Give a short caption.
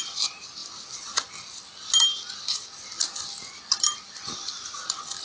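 Steel casing of an AA alkaline battery being peeled off with pliers: irregular sharp metallic clicks and clinks as the thin can bends and tears, some louder than others.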